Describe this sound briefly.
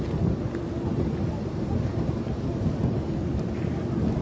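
Jet engines of a four-engine U.S. Air Force C-17 cargo plane running as it taxis, a deep uneven rumble with wind buffeting the microphone.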